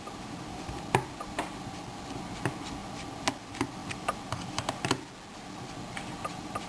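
Irregular small clicks and ticks of a No. 00 Phillips screwdriver turning out a back-panel screw of a Creative Zen Vision W media player, with a few sharper clicks among them.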